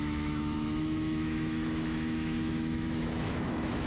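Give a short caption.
Honda CRF250R dirt bike's 250 cc four-stroke single-cylinder engine running at a steady pace under way, over a constant rush of wind and road noise.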